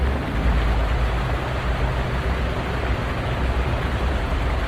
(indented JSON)
{
  "title": "Borbeck - Mitte, Essen, Deutschland - essen, schloß borbeck, lake with fountains",
  "date": "2014-04-16 15:20:00",
  "description": "Auf einer Veranda am Teich des Schloß Borbeck. Der Klang von drei Wasserfontänen und einem kleinen Seezufluß. Im Hintergrund Verkehrsgeräusche von der Schloßstraße.\nAt the small lake of Schloß Borbeck. The sound of three water fountains and a small stream running into the lake. In the distance traffic from the Schloßstreet.\nProjekt - Stadtklang//: Hörorte - topographic field recordings and social ambiences",
  "latitude": "51.47",
  "longitude": "6.94",
  "altitude": "71",
  "timezone": "Europe/Berlin"
}